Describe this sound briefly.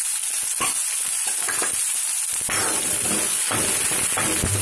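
Chopped onions sizzling in hot oil in a metal kadai, a steady frying hiss.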